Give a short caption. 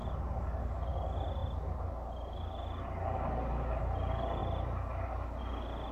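AgustaWestland AW139 twin-turbine helicopter approaching.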